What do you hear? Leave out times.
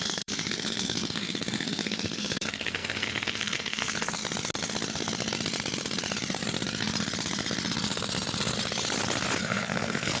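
Compressed-air rock drill hammering continuously as it bores a blast hole into sandstone.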